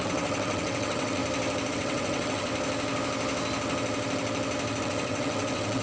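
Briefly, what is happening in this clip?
An air compressor running steadily with a hard, rhythmic mechanical drone.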